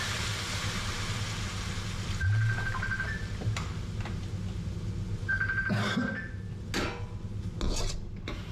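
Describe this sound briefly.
Metal spatula scraping and knocking against a wok as noodles are stir-fried, in quick irregular strokes.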